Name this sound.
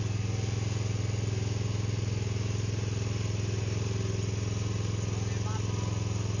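engine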